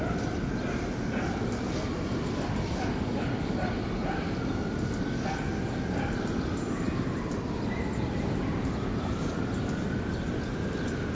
Saint Nicholas Park, Harlem, Street, New York, NY, USA - Saint Nicholas Park Ambience
Ambient sounds in Saint Nicholas Park, Harlem, NYC. Dogs barking, distant conversation, ambulance siren, birds singing, planes flying by, car horns honking, and a passing bicycle rider walking their bike. Partly sunny, light wind, ~55 degrees F. Tascam Portacapture X8, A-B internal mics facing north, Gutmann windscreen, Ulanzi MT-47 tripod. Normalized to -23 LUFS using DaVinci Resolve Fairlight.